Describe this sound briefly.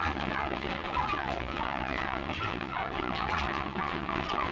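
A large flock of domestic turkeys gobbling, many birds calling at once in overlapping, rapidly repeated gobbles that go on without a break.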